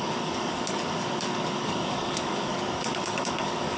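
Small push-buttons on the SOK battery's front panel clicking as they are pressed to scroll the BMS display. There are single clicks about a second in and at one and a half and two and a half seconds, then a quick run of about five near the end. A steady faint electrical hum sits underneath.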